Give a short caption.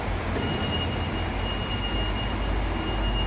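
Steady low rumble and noise of machinery.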